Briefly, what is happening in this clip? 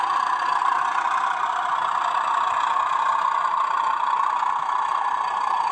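Model railway locomotives running with DCC sound.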